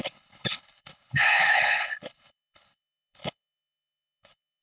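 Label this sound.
sigh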